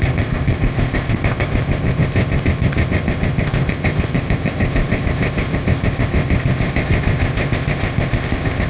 diver doing something like chopping on a small, but loud, rattling boat, construction work near by